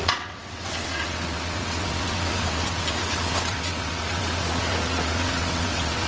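Gloved hands squeezing and churning a grainy mash of salted rice koji and cooked soybeans in a wooden tub: a steady rustling, squishing noise over a constant low hum.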